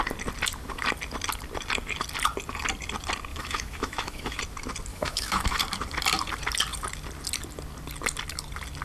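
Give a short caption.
Close-miked wet chewing and smacking of king crab meat, with dense, irregular crackling clicks as fingers pick the meat from pieces of crab shell.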